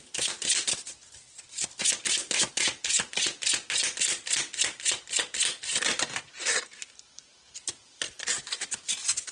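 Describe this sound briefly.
A deck of Lenormand cards being shuffled by hand.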